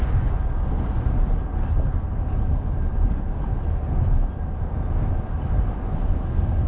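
Steady low rumble of road and engine noise from a car driving on city streets, with a faint steady whine above it.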